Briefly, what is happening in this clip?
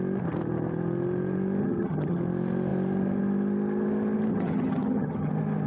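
Yamaha YZF-R25 parallel-twin engine running under way.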